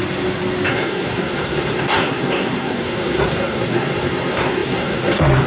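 Chopsticks clicking against a ceramic bowl a few times, then a louder knock with a dull thud near the end, over a steady faint hum.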